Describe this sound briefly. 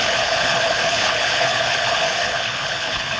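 Quad bike (ATV) engine running at steady riding speed, heard from a camera mounted on the quad itself, with a mechanical whine.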